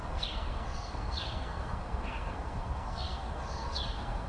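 Small birds chirping outdoors, short falling chirps about one or two a second, over a steady low rumble.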